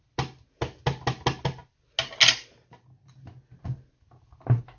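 A black ink pad dabbed repeatedly onto a rubber stamp on the clear acrylic plate of a stamp positioner: a quick run of about six sharp taps, then a brief rustle. Lighter ticks follow, and one more knock comes near the end.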